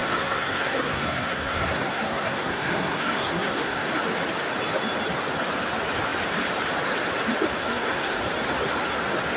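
Stream flowing over rocks: a steady, even rush of running water.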